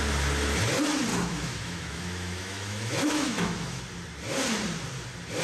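BMW S1000RR inline-four engine on its stock exhaust, idling and blipped four times on the throttle, each rev rising and falling quickly in pitch.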